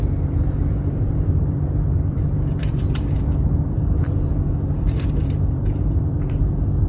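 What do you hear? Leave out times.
A cat eating from a stainless steel tray: scattered small clicks of licking and chewing, over a steady low hum.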